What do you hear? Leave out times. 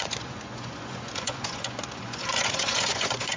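Fountain-drink ice dispenser running, ice cubes clattering down the chute into a foam cup.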